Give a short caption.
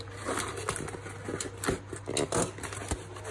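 Cardboard parcel being opened by hand: a utility knife slitting the packing tape, with irregular clicks, scrapes and knocks of cardboard and paper being handled.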